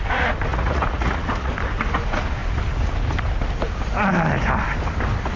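Wind buffeting a GoPro microphone while a mountain bike rides down a trail, with the bike rattling and knocking throughout. A short voice sounds about four seconds in.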